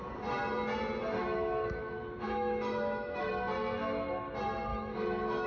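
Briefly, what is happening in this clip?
Church tower bells rung one after another in a quick, unbroken sequence, each strike ringing on under the next.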